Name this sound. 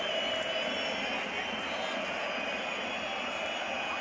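crowd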